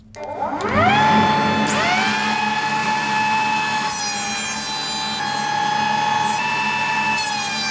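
Makita benchtop thickness planer switched on, its motor whine gliding up as it spins up about half a second in, then running steadily. From about three and a half seconds in, a harsher high rasp joins as a pine board is fed through and planed.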